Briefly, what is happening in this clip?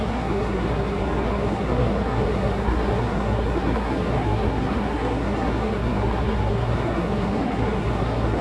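Whynter 14,000 BTU dual-hose portable air conditioner running on its coldest setting with the compressor on: a steady drone with a deep hum under the fan noise.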